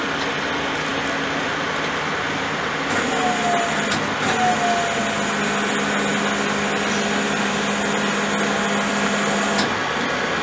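Heavy road transporter's diesel engine running steadily as it moves a railway car slowly. A short faint squeal comes twice about three to four seconds in.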